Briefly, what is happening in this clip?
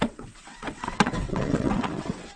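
Water being poured and splashed in a large metal basin as it is rinsed by hand, with irregular knocks and clinks of the metal.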